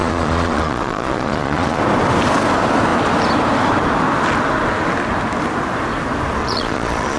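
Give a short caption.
Road traffic going by.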